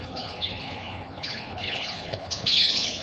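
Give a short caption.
Budgerigars chirping and squawking continuously in quick, overlapping calls, with no pause.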